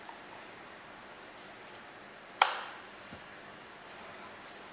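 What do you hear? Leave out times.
The plastic buttons on the handle of a Philips GC1905 steam iron being pressed.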